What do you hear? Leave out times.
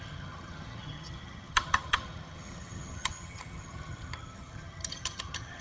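Small sharp clicks and taps of a screwdriver and fingers on the parts inside an open laptop.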